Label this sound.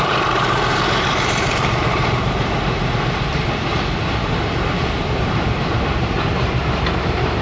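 freight train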